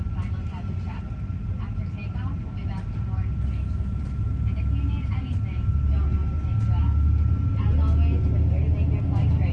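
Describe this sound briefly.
Airliner cabin noise on the ground.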